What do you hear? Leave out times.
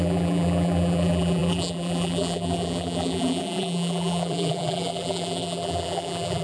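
International 1066 pulling tractor's turbocharged inline-six diesel running loud and steady.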